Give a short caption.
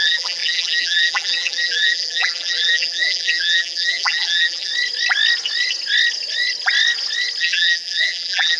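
A dense frog chorus at a waterhole: many frogs calling at once, their short chirping notes overlapping in a steady din.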